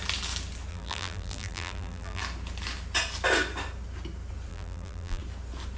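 Close-up crunchy biting and chewing of a lettuce wrap: scattered crisp crunches, with a short falling vocal sound from the eater about three seconds in.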